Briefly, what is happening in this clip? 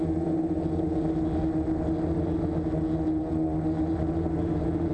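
A DJI F550 hexacopter's six motors and propellers humming steadily in flight, heard from the craft's own onboard camera: several steady tones over a low rumble.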